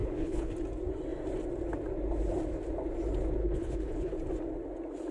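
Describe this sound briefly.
Steady car cabin noise from a moving car.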